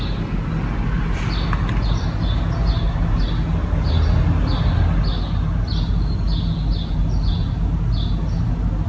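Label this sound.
bird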